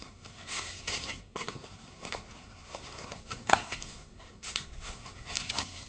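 Cardboard box being opened and unpacked by hand, with a paper instruction leaflet rustling: a run of irregular scrapes, rustles and light knocks, the sharpest about three and a half seconds in.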